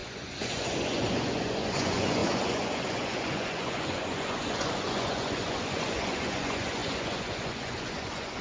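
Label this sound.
ocean waves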